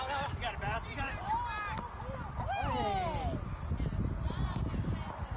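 Players and sideline spectators shouting across an outdoor soccer field, several voices calling over one another. A single sharp thump near the end, the sound of the ball being kicked.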